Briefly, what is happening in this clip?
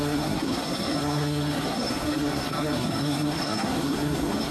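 AOKE DCZ70 flatbed CNC cutter running as it cuts corrugated plastic sheet: a steady whirring of its vacuum hold-down blower and head motors, with a low hum that comes and goes as the cutting head moves.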